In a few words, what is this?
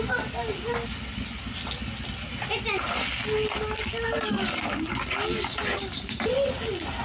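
frying food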